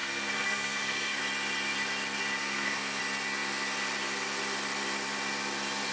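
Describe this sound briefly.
A CNC router's spindle and its dust-extraction vacuum running steadily: a constant drone of several held tones under a hiss.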